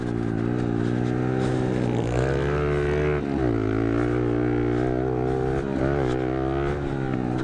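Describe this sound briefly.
Pit bike engine being ridden hard, revving up and down with the throttle and gear changes.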